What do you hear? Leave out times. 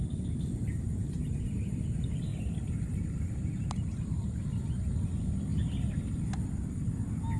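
Birds calling in short, scattered chirps and whistles over a steady low rumble and a continuous high-pitched drone.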